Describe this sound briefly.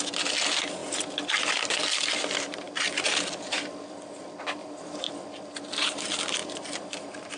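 Plastic toy packaging being crinkled and torn open by hand, in three bursts with short pauses between.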